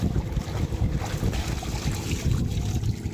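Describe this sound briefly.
Boat engine running steadily with a low rumble, mixed with wind buffeting the microphone.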